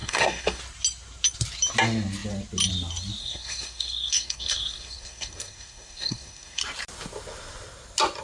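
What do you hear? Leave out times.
Irregular metal clicks and clinks of a T-bar socket wrench on the bolts of a walk-behind tractor's engine, with a few sharper knocks.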